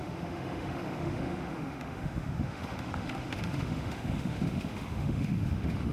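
2001 Chevrolet Silverado pickup driving past at low speed, its engine running and tyres rolling on asphalt, with light crackling from about halfway through as it passes close. Wind buffets the microphone throughout.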